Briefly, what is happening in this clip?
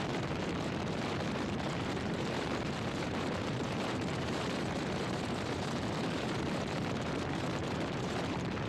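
Loud, steady wind rush on the microphone of a moving motorcycle, mixed with the motorcycle's running engine and road noise.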